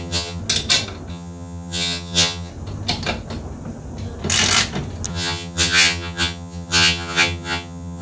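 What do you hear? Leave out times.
Hand ratchet clicking in short irregular spurts, with metal clinks of socket and nut, as a bolt on a steel rotisserie bracket is tightened down.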